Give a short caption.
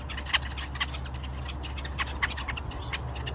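A flock of Brewer's blackbirds, European starlings and sparrows feeding close to the microphone: a dense run of sharp chips, clicks and chatter, with a few louder flaps and pecks.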